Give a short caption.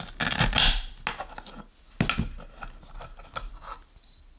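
Wooden toy fruit clacking and scraping against a wooden cutting board as pieces are handled, in a busy flurry of knocks.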